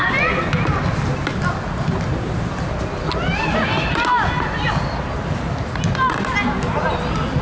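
Outdoor youth football match: brief shouts and calls from young players, broken by several sharp knocks of the ball being kicked.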